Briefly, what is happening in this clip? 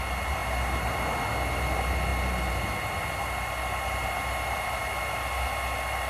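Electric heat gun running steadily: a constant rush of blown air with a faint, even motor whine, as it heats the bottom of a can of thickened PVC solvent cement to make it liquid again.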